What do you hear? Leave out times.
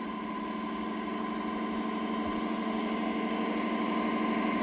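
Simulated truck engine sound from the RC Ural 4320 model's Das Mikro TBS Mini sound module, played through its small onboard speakers: a steady engine running note, with no deep bass, growing gradually louder as the truck drives closer.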